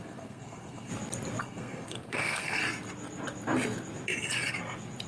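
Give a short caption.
Close-up eating sounds of soft, soupy instant noodles: wet chewing, with a metal spoon and fork clinking and scraping on the plate now and then.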